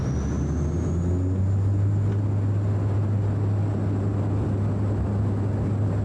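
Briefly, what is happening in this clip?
Cabin sound of a De Havilland Canada Dash 8 Q400's Pratt & Whitney PW150A turboprops and propellers running steadily at low power.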